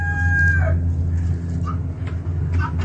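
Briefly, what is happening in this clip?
A rooster crowing.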